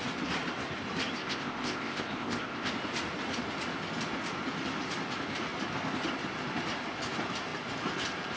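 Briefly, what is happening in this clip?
Freight train of empty stake flat wagons rolling past, wheels clicking in a steady clickety-clack over the rail joints with a continuous rumble and rattle.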